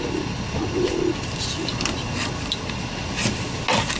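Hard plastic parts of a figure's display stand being handled and fitted together, with faint small clicks and one sharp click near the end as a piece is pressed into place. A faint low murmur is heard in the first second or so.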